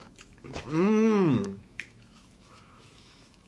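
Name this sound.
person eating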